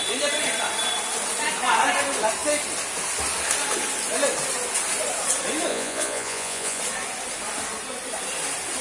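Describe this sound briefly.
Children's voices and calls in an indoor swimming pool, over water splashing from kicking swimmers.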